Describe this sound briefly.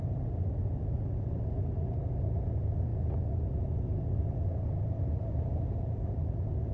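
Concrete mixer truck's diesel engine running steadily: a loud, even, deep rumble with a faint droning tone over it.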